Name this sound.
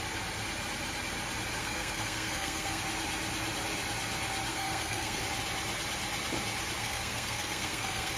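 band sawmill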